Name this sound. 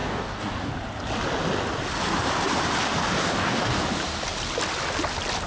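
ocean waves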